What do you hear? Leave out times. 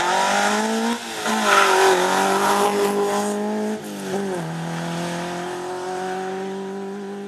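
Peugeot 205 rally car accelerating hard.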